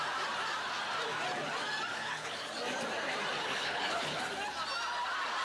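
Studio audience laughing, a steady wash of many voices.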